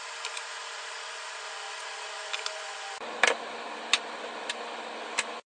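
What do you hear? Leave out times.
Steady workshop background hiss with a couple of faint ticks.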